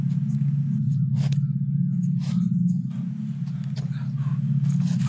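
A steady low droning hum with a fast flutter, with scattered short crackles over it.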